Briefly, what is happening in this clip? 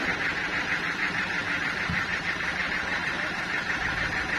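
Sawmill machinery running steadily without a cut: a continuous mechanical hum with a fast, even pulsing.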